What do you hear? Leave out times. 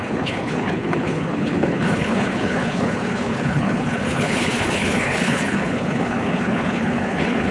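A steady low mechanical rumble with a few faint clicks.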